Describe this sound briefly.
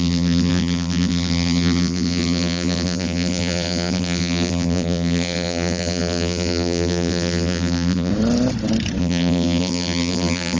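Motorcycle engine running and being revved up and down again and again.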